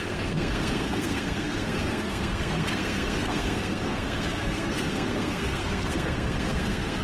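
Steady low rumble of wind on the microphone and sea water around a boat at sea, with a few faint clicks.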